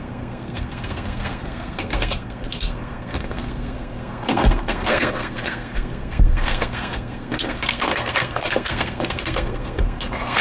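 A cardboard box being opened by hand, its sides and lid scraping and rustling, with one dull knock about six seconds in. Then a foil-wrapped stack of trading cards crinkles as it is handled and lifted out.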